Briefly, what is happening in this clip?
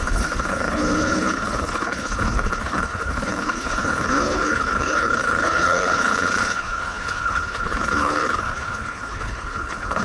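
Kawasaki KDX220's two-stroke single-cylinder engine revving up and down in rising and falling pitch as the throttle is worked on trail.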